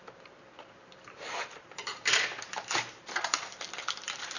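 Plastic wrapping being torn off a small cardboard trading-card box and the box handled: a run of irregular crinkling, rustling and scraping that starts about one and a half seconds in.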